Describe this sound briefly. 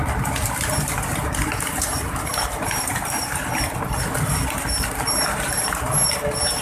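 Zebra dove pecking rice grains off pavement: a light patter of small taps.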